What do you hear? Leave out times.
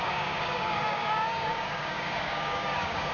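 Engines idling steadily at a crash rescue scene, a constant drone with low hum and fixed tones, with faint voices of rescuers over it.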